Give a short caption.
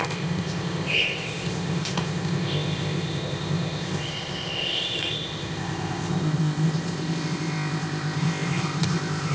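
Hot air rework station running and heating up.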